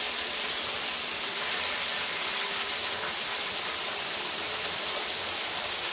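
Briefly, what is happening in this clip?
Chicken wings frying in a skillet of hot oil: a steady, even sizzle.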